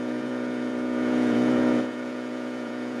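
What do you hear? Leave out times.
Motorboat engine running steadily.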